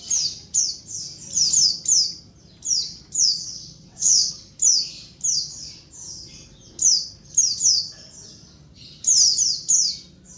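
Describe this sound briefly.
Female white-eye (pleci) calling.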